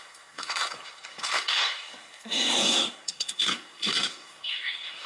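Metal tongs placing round crackers into a glass jar: a handful of light clicks and clinks of tongs and crackers against the glass, with a brief rustle about halfway.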